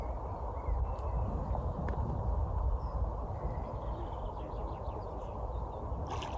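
Outdoor lakeside ambience: a low rumble of wind on the microphone with faint bird calls over it. A sharp click comes about half a second in, and there is a brief rustle near the end.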